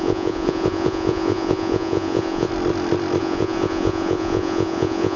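Dirt bike engine idling, a steady drone with a regular pulse of about five beats a second.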